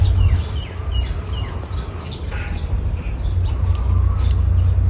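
Small birds chirping, a string of short chirps that glide down in pitch, over a low steady background rumble.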